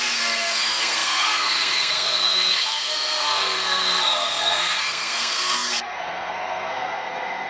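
Angle grinder with a cutoff wheel cutting through steel channel, a steady grinding with a whine whose pitch sags and recovers as the wheel is pushed into the cut. About six seconds in the sound changes to a duller, more even grind.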